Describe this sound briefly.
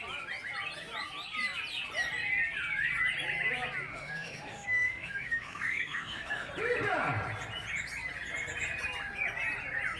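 Several caged competition songbirds sing at once, a dense, continuous chorus of rapid whistles, trills and chirps.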